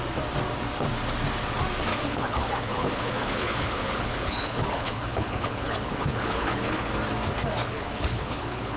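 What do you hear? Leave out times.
Kitchen knife slicing raw stingray on a plastic cutting board.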